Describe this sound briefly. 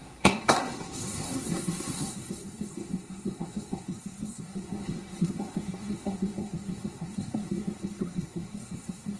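Gyuto kitchen knife blade being stroked back and forth on a wet Koma Nagura natural sharpening stone.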